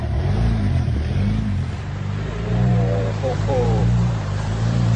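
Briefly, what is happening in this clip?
Jeep Wrangler JL Unlimited engine revving up and down repeatedly as it drives through shallow water on a trail, over a steady rush of tyre and water noise.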